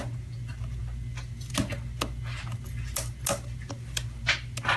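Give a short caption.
Scattered small clicks and taps as the cracked screen of an iPod Touch 6th generation is worked loose from its frame by hand and with a stainless steel pick, over a steady low hum.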